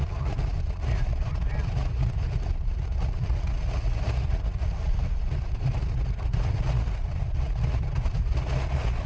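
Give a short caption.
Steady wind rush and buffeting on the microphone of a Honda Gold Wing GL1800 touring motorcycle riding at highway speed, with the bike's flat-six engine running underneath.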